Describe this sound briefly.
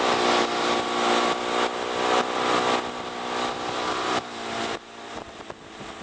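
Tow boat's engine running under load.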